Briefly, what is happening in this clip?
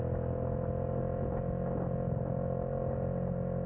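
Motorcycle engine running under way.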